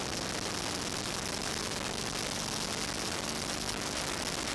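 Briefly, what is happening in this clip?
Motorcycle engine running steadily at highway speed, mixed with loud wind noise rushing over the microphone.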